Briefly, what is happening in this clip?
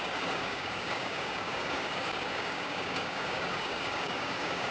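Steady, even rushing outdoor background noise with no distinct events.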